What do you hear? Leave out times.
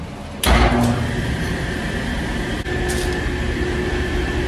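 Highland Park lapidary slab saw with a 24-inch diamond blade: loud sliding and knocking sounds as its carriage is backed up by hand.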